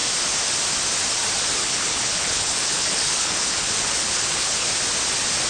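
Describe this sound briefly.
A 7-ton-class liquid-propellant rocket engine for the KSLV-II Nuri third stage firing at steady thrust in a long-duration hot-fire test. The exhaust makes a loud, unchanging rushing hiss.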